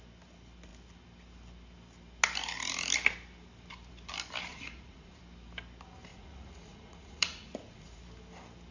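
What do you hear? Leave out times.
Metal spoon scraping and clinking against a plate while smoothing and hollowing thick asida dough.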